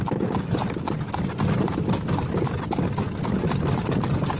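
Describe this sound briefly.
A horse's hooves clip-clopping steadily on a paved road as it pulls a cart.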